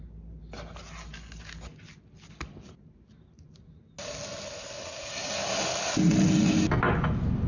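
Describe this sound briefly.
Kitchen prep sounds in short bursts: a ramekin, a spatula and dishes clinking and knocking on a plastic cutting board and counter.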